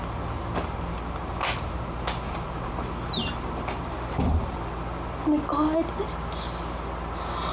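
Steady low hum with a few light clicks and one loud thump about halfway through.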